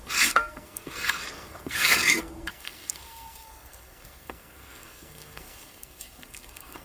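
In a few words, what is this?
spatula scraping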